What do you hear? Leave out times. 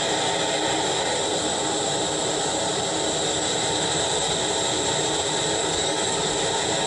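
Handheld propane torch burning with a steady rushing hiss, its flame played into a tin can to melt bismuth in a spoon.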